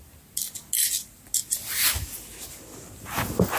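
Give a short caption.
Pomeranian nosing and mouthing a hard plastic toy: a quick run of sharp clicks and crunches.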